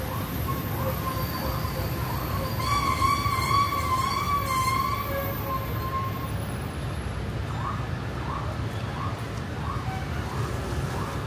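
A siren sounding a held, wavering tone for several seconds, loudest about three and a half seconds in, over the steady noise of city street traffic. Short rising chirps come about twice a second before and after the held tone.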